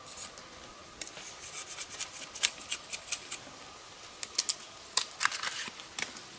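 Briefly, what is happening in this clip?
A string of sharp, irregular clicks and snaps, with stretches of scraping and tearing between them, like hand cutting and stripping of fibrous plant material. A faint steady high tone runs underneath.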